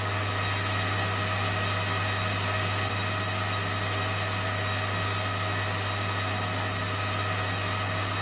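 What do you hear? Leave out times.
Small metal lathe running steadily, a motor hum with a whine over it, as an aluminium spinner is hand-turned.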